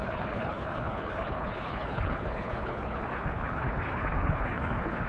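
Boeing 747 jet engines, a steady rushing noise with a faint whine, growing slightly louder toward the end.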